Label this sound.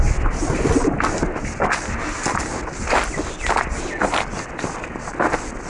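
bird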